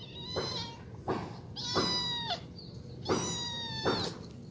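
Orange kitten giving high-pitched, drawn-out cries while a larger grey cat pins it in rough play-fighting: several cries, the two longest nearly a second each.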